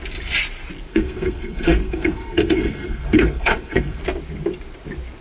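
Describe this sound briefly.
Scattered knocks and clunks on a boat's fibreglass deck and fittings.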